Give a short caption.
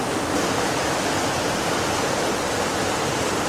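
Whitewater of the Roaring River rushing and cascading over boulders at the Alluvial Fan waterfall.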